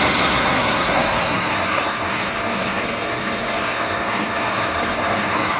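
Train 18 (Vande Bharat Express) semi-high-speed trainset passing at speed: a steady rush of wheels on rail and air as the coaches go by, with the last of its horn dying away in the first second. The rush fades down near the end.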